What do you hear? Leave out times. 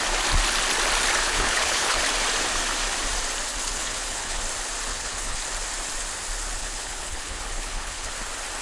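Steady rush of falling water from Metlako Falls on Eagle Creek, with a low rumble underneath.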